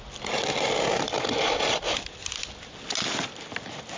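Snap-off utility knife scraping along packing tape on a cardboard box, then tape and cardboard crackling with several sharp clicks as the box is worked open.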